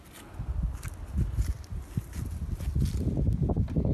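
Wind rumbling on the microphone, growing louder toward the end, with a few soft thuds of footsteps.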